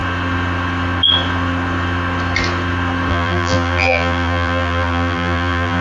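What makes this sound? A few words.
electrical hum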